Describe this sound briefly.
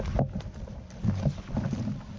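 Rumbling and knocking on a head-mounted action camera's microphone as the wearer moves and gets down low, with clothing and gear brushing and bumping against the camera.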